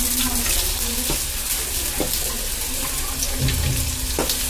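Chopped green chilli, capsicum and beetroot sizzling lightly in oil in a metal kadhai as boiled noodles are added, with a few soft knocks, the sharpest about four and a half seconds in.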